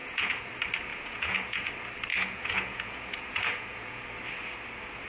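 Computer keyboard being typed on: about a dozen quick, irregular key clicks over roughly three seconds, ending with one harder keystroke, then the typing stops.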